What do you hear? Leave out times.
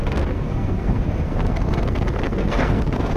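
Steady wind rushing over the microphone of a rider on a Hero Honda CBZ motorcycle at highway speed.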